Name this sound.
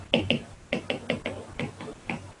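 stylus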